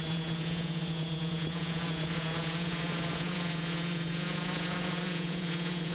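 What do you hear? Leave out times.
XAircraft X650 V4 quadcopter's brushless motors and propellers droning steadily in flight, heard close up from the camera on the airframe. The pitch wavers slightly as the throttle shifts.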